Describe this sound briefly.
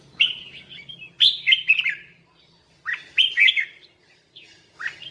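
Red-whiskered bulbul singing.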